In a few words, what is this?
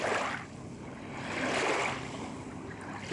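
water lapping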